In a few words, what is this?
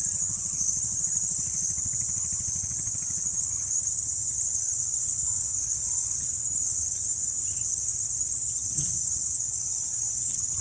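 insects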